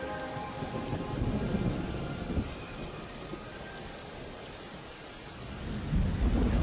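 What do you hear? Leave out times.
Steady rain with low rolls of thunder.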